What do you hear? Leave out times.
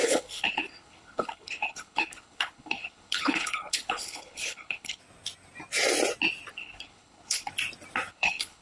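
Close-up mouth sounds of eating: wet chewing and smacking, with a few short slurps as broth is sipped from a wooden spoon. Chopsticks and spoon click lightly against a glass bowl in between.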